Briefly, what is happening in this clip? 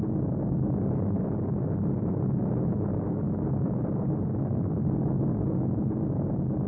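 Piston-engine propeller bombers droning steadily in flight.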